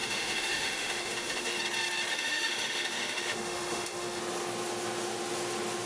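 Bandsaw running with a steady hum as its blade cuts along a curved molding; the tone shifts slightly about halfway through.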